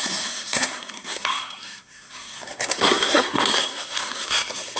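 Cardboard and paperboard packaging handled by hands: rustling and scraping as a small box is lifted out of a shipping carton, with a few sharp taps, the clearest about one second and two and a half seconds in.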